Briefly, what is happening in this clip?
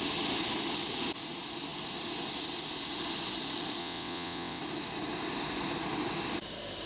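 Boeing jet's turbine running with a steady high whine over a rushing hiss.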